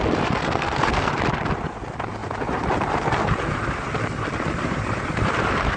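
Wind buffeting the microphone on a bass boat running at speed, over the rush of water and spray and the 250-horsepower outboard motor.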